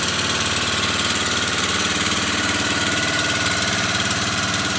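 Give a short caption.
Fishing boat's engine running steadily at an even speed, with a rapid, regular firing beat.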